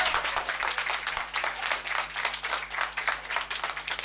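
A crowd applauding, many people clapping at once.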